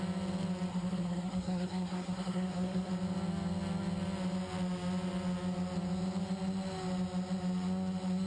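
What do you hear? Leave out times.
Blade 350 QX quadcopter's electric motors and propellers buzzing steadily while it hovers, heard close up from the camera on board. The pitch wavers slightly.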